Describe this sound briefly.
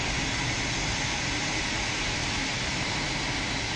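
Steady rush of air past the cockpit of a PW-6U glider on its landing approach, with no engine.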